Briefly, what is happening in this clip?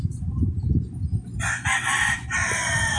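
A rooster crowing in the background.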